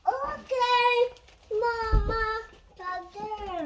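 A young child singing in three long, high held notes, the last one sliding down in pitch.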